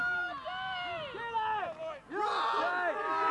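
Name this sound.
whistle and shouting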